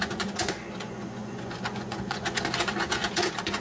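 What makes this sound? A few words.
computer keyboard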